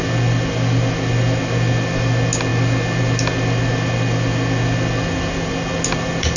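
Steady low electrical hum, pulsing slightly and then evening out, with a few faint mouse clicks.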